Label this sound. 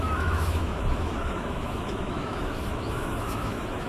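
outdoor ambience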